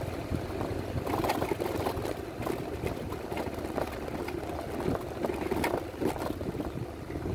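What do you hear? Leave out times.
Yamaha NMax 155 scooter's single-cylinder engine running under load, climbing a rough dirt road. Frequent short knocks and rattles come from the bumps.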